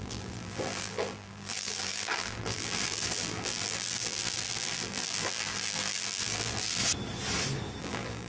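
Fabric of a Roman blind being scrubbed in a quick run of rubbing strokes during dry cleaning, starting about a second in and stopping a couple of seconds before the end.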